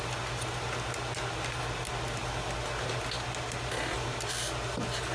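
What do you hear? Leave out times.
Small clicks and scratches of hand assembly: a small screwdriver and the clear acrylic parts of an 18650 battery test holder being handled and fitted together.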